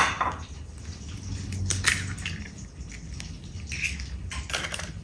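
A few separate knocks and clinks of kitchen utensils and dishes being handled, the loudest about two-thirds of half a second in, over a low steady hum.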